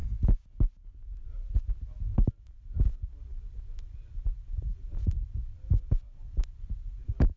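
Muffled low rumbling and thumping of a hand rubbing and bumping against the recording phone's covered microphone, with a dozen or so sharp knocks scattered through it.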